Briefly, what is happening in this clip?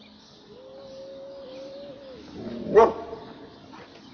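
Airedale terrier barking at cats.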